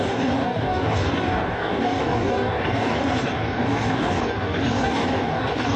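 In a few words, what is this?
train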